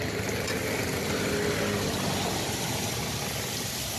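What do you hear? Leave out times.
Egg frying in oil on a flat stainless-steel griddle, sizzling.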